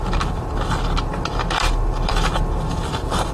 Sound effects > Objects / House appliances
Screwing and unscrewing a lid of an empty soda bottle.